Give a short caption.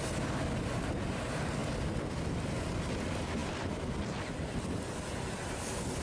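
Steady road noise from a moving vehicle.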